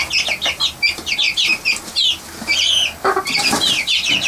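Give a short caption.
Cuckoo Marans chicks about four weeks old peeping constantly in rapid, short high chirps.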